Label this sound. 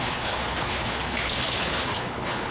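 water tap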